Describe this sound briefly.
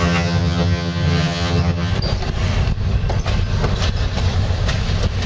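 Freight train of boxcars rolling past close by: a steady rumble of steel wheels on the rails, with continual clacking as the wheels run over rail joints.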